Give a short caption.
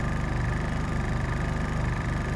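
Honda EU3000i inverter generator running at a steady speed, its engine freshly rebuilt with a honed cylinder and new rings after losing compression.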